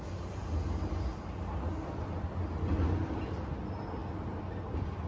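Interior of an MTR M-Train electric metro car running on the track: a steady low rumble of wheels and running gear.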